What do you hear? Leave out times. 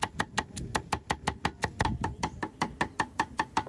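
Cleaver chopping on a round wooden chopping block. It begins with a few scattered strokes.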